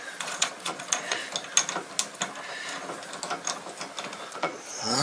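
Drill press chuck being turned by hand to clamp a 4 mm drill bit: a run of small, irregular metallic clicks and rattles.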